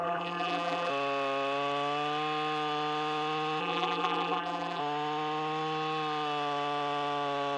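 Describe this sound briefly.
Vintage Pioneer P51 two-stroke chainsaw cutting through a thick log.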